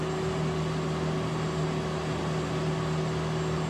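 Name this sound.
shop vacuum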